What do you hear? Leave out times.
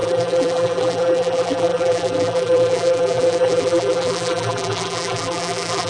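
Steady drone of running workshop machinery at a CNC router, a noisy rush with one constant hum tone through it.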